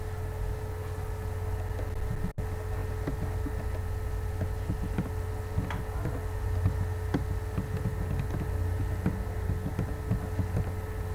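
Steady low electrical hum and rumble with a constant tone above it, and scattered short clicks of keyboard typing.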